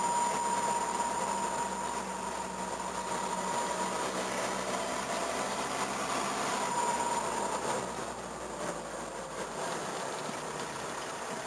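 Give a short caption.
Toyota BJ40 Land Cruiser's four-cylinder diesel engine and drivetrain heard from inside the cab while driving, a steady drone.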